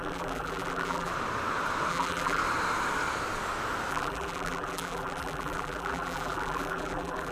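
Street traffic noise: a car passing on the road, its sound swelling and fading about two and a half seconds in, over a steady background hum of the street.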